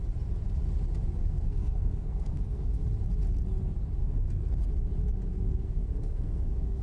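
Steady low rumble of a car moving slowly, heard from inside the car, its tyres running over a wet, water-covered road.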